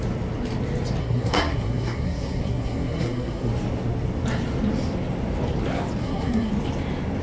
University of Colorado Boulder, Regent Drive, Boulder, CO, USA - UMC Computer Lab
4 February 2013, 14:00